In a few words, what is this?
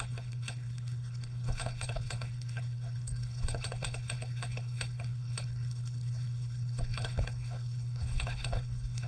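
Stirling engine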